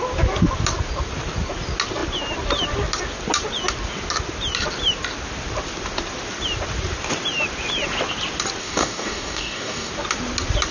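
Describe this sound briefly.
A metal spoon clinks and scrapes against a bowl in sharp, scattered clicks while someone eats. Chickens give short, high chirping calls throughout.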